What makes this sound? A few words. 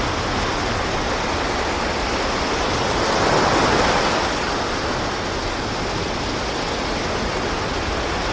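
ocean waves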